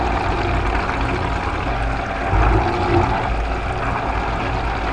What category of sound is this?
Sound effects > Natural elements and explosions